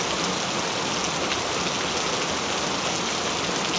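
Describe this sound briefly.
Gentle rain falling steadily: an even hiss with scattered drop ticks.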